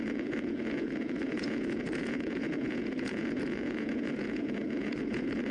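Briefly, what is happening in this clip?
Mountain bike ridden over rough ground: a steady rushing of tyres and air with frequent small rattles and clicks throughout.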